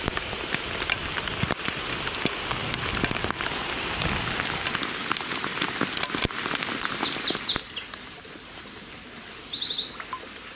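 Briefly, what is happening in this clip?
Rain falling.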